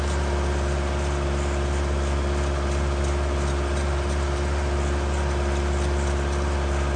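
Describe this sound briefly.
Diesel engine of a JCB backhoe loader running steadily.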